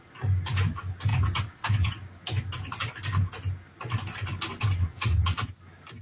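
Typing on a computer keyboard: a quick, irregular run of key clicks starting about half a second in, thinning out to a few faint taps near the end.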